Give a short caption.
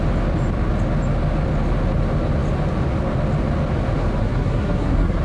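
Steady, loud drone of a dredge's engines and machinery, mixed with the rush of its churning wake water.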